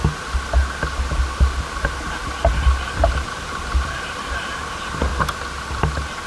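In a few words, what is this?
footsteps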